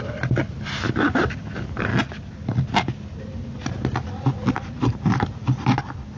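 A knife scraping and cutting into a small medicine bottle, with irregular scrapes and clicks of the blade on the bottle.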